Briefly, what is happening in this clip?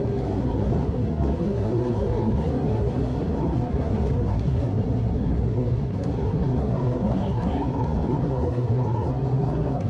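Tram car running along street track: a steady rumble and rattle of wheels on the rails and the old car body.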